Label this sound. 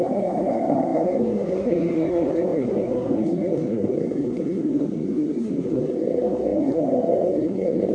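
sound effect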